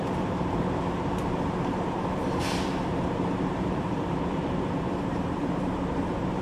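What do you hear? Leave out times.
JR 381-series 'Super Yakumo' electric limited express standing at a platform with a steady electrical hum.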